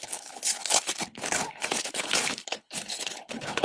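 Plastic packaging crinkling and tearing as it is handled, in irregular bursts with a short break about two and a half seconds in.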